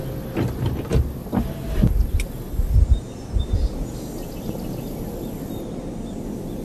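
Audi TT RS Roadster's power-operated fabric roof folding down: a run of clicks and knocks with low thumps through the first four seconds as the top folds and stows, then a steady low hiss.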